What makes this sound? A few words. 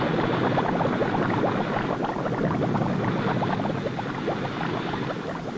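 air bubbles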